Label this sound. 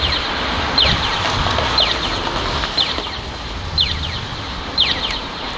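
crosswalk signal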